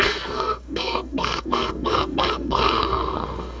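Breathy, wheezing laughter: quick bursts of out-breath a few times a second, with a longer drawn-out breath near the end.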